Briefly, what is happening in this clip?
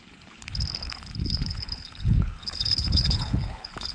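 Rain falling on the lake and the camera: a steady patter with many small drop ticks.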